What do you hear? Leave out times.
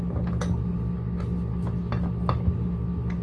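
Scattered small metallic clicks and ticks as a PL-259 UHF connector is twisted and tightened onto RG-58 coax, over a steady low hum.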